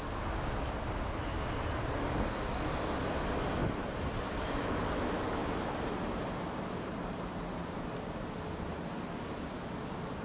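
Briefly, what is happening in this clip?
Steady outdoor rumble of traffic.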